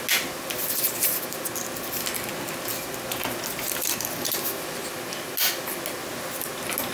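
Small metallic clicks and scrapes of a lock pick and tension wrench working in the keyway of a BKS PZ 88 pin-tumbler euro cylinder. The clicks come in scattered clusters, with one sharper click about two-thirds of the way through.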